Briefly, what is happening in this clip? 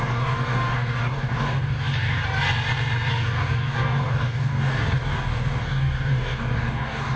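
Volvo 855 race car's inline five-cylinder engine running hard under load inside the stripped cabin.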